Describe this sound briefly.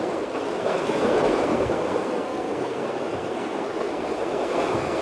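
Sea surf washing and splashing against shoreline rocks, a steady rushing sound that swells and eases.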